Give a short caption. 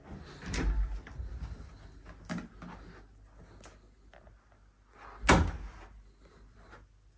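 Scattered knocks and thumps of interior doors being handled.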